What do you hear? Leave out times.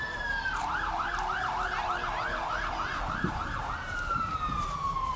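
Fire truck's siren sounding.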